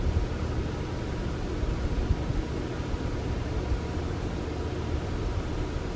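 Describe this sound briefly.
Steady background room noise: a low hum with a hiss over it and a faint steady tone, no other sound.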